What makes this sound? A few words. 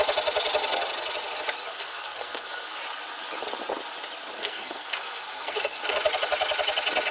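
motor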